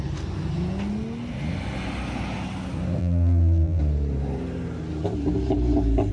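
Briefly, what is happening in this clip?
Cars pulling away and driving past one after another, their engines rising in pitch as they accelerate.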